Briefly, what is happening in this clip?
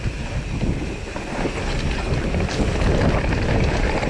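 Wind rushing over the camera microphone as a mountain bike descends a dirt trail at speed, with the tyres rolling over the dirt and the bike rattling over bumps.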